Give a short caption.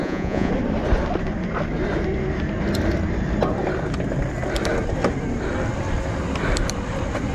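Electric mountain bike ridden fast down a dirt trail: a steady low rumble of wind on the microphone and tyres rolling over the ground, with the bike giving sharp clicks and knocks over bumps several times.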